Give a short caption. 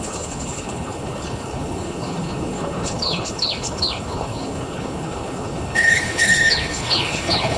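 Birds calling in a rainforest.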